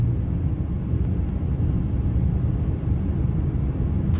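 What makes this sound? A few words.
vehicle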